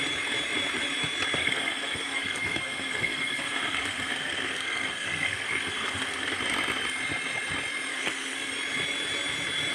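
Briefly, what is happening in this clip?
Electric hand mixer running steadily, its twin beaters whisking cake batter in a steel bowl, a constant motor whine.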